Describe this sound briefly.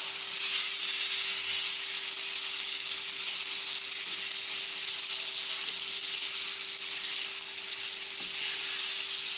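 Masala-coated jackfruit pieces sizzling as they fry in a pan while a spatula stirs them, with a steady hum running underneath.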